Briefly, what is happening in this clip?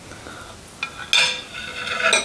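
Metal fork clinking and scraping against a ceramic plate of rice.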